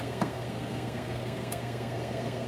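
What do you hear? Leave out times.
Steady low hum of a kitchen vent fan.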